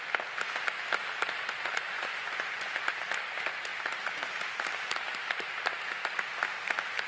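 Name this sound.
applause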